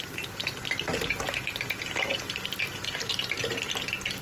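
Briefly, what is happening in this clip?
Jackfruit-seed curry frying and sizzling in a pot while it is stirred.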